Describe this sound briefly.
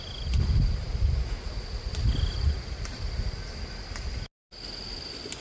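Insects trilling in one steady high tone.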